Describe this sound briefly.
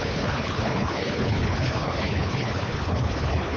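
Several O-gauge model trains running together on three-rail metal track: a steady rolling rumble of wheels and motors.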